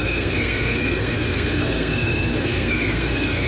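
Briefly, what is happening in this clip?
Electric pepper mill grinding black pepper: its small motor switches on abruptly and runs with a steady high whine that wavers slightly, over a hiss of grinding.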